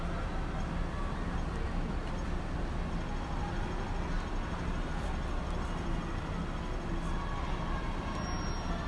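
Steady street ambience: the low rumble of idling vehicles and traffic under a background murmur of crowd voices, with no bangs or shots.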